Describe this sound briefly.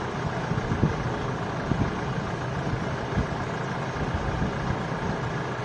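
Vehicle engines idling steadily, with a few short low thumps.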